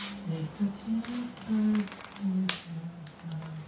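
A person humming a tune quietly, in a string of held notes that step up and down, with faint rubbing and creasing of a paper sheet being folded on a table.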